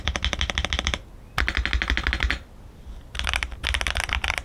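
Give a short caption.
Continuous fast typing on a mechanical keyboard with KTT Jacaranda linear switches (factory dry-lubed, first batch) in a Cheap60 Pro kit with PC plate, poron foam and PBT keycaps: a dense, even clatter of keystrokes.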